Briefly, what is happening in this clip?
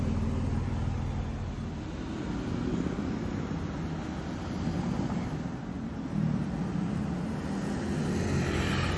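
Car engines and street traffic.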